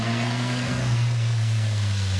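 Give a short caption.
Competition car engine revving hard on a slalom run, its pitch climbing and dropping again and again as the car accelerates, brakes and changes gear between the cones, with tyre noise on the loose surface.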